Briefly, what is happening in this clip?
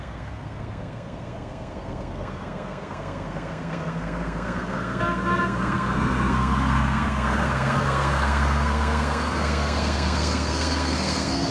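Diamond T 980 tank transporter's Hercules six-cylinder diesel engine idling steadily.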